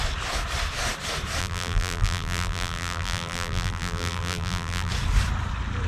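Fly line being stripped in with quick short pulls, a rapid rhythmic rubbing of line through the fingers and rod guides at about five strokes a second, stopping about five and a half seconds in: a streamer being retrieved on a sinking line.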